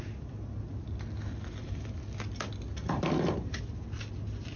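Utility knife blade slicing down the length of a foam pipe-insulation sleeve, soft scraping and tearing, with a louder rustling scrape about three seconds in as the foam is handled and pulled open.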